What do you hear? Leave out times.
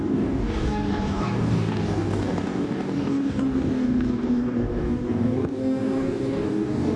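Racing sport motorcycle engines at high revs as bikes pass on the track, their pitch rising and falling as they accelerate and brake.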